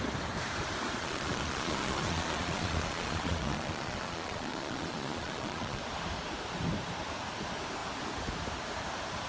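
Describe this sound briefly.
Ocean surf: waves breaking and foam washing over the shallows in a steady rushing noise.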